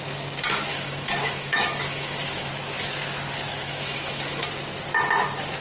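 Chopped red cabbage and apple sautéing in butter and oil in a steel frying pan: a steady sizzle, stirred with a metal ladle that clinks against the pan three times in the first two seconds and twice close together near the end.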